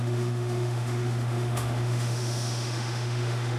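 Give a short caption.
A click.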